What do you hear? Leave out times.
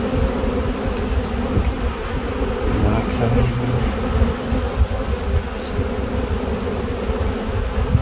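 A honeybee colony buzzing over an open hive: a steady hum, with a few light clicks now and then.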